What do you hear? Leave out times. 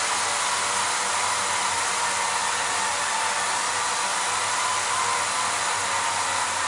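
Motors of a homemade six-axis motion-control camera gantry running as they drive the camera to its next position: a steady whirring hiss with faint whining tones.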